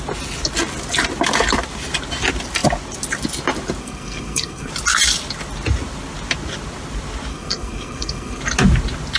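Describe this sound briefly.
Close-up chewing of fried food, soft mouth and crunching sounds scattered through the quiet.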